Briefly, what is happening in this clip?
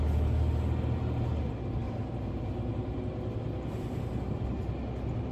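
Interior sound of a Scania N94UB OmniCity bus on the move.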